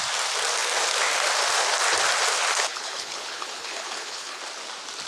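Audience of young children clapping, loudest for about three seconds, then dropping suddenly to a softer clapping that fades away.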